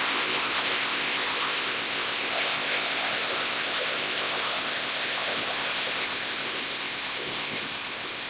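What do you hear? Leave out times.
Waterfall cascading down shallow tiers of rough limestone rock, a steady rushing of water.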